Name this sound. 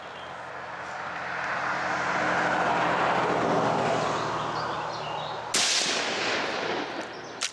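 rifle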